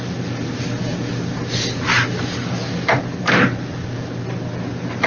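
Chalkboard being wiped clean, with a brief scrubbing swish about one and a half seconds in, then a sharp knock, the loudest sound, past the middle, and a few small clicks near the end. A steady low hum lies underneath.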